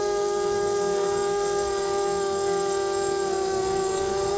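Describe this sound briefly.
Mini quadcopter's electric motors and propellers whining steadily at one high, even pitch, heard from the onboard camera.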